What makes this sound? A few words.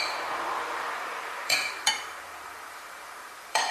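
spoon and bowl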